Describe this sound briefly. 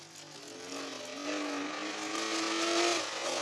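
Historic rally cars passing one after another at speed, their engines revving up and dropping through gear changes. Tyres squeal now and then.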